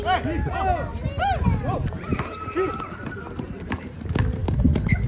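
Outdoor basketball game in play: players shouting short calls to each other over running footsteps and thuds of the ball on the hard court.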